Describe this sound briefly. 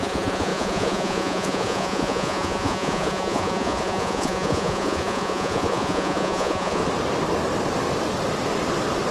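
Shallow river rushing steadily over stones and riffles.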